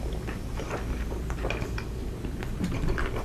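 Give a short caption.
A person chewing a mouthful of fried chicken close to the microphone, with faint, scattered small clicks and crackles.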